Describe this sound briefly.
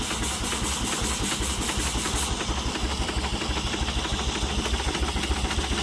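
Case steam traction engine running.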